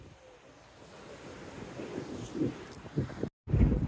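Wind gusting on the microphone over the steady wash of sea surf on a shingle beach, with a split-second dropout near the end.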